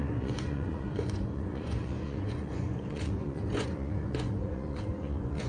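Crisp fried samosa pastry crunching in an even rhythm, about three crunches every two seconds, over a low steady hum.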